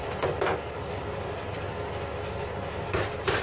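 Hammer driving an eight-penny nail into a wooden workbench: two blows about half a second in, then two more near the end.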